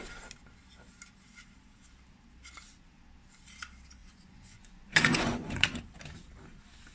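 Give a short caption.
Hard plastic Lego Duplo pieces being handled and pressed together: intermittent clicks, rattles and scrapes in irregular bursts, with short pauses between.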